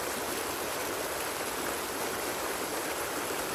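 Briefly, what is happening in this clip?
A stream of water flowing steadily, giving an even, unbroken sound with no single splashes.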